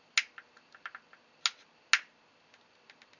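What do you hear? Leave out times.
Thin aluminium soda can being creased with a knife edge, the can wall giving a string of sharp crinkling clicks and pops at uneven spacing.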